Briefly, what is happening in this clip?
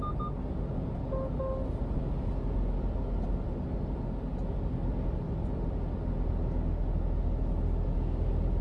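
Steady engine and road rumble of a 1-ton refrigerated box truck cruising on a highway, heard from inside the cab.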